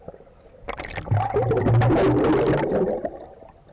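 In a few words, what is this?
underwater bubbles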